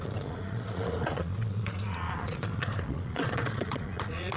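Skateboard wheels rolling on a concrete bowl with a steady low rumble, broken by sharp clacks of the board striking the concrete. The loudest clack comes about three seconds in, followed by several quick clatters as the skater bails and the board comes down without him.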